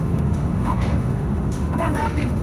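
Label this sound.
voice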